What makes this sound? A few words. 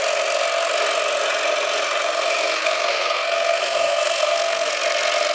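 scroll saw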